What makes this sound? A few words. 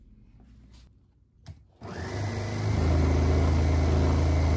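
sewing machine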